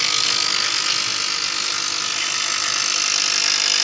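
Steady background hiss with a faint hum, and one light click about half a second in.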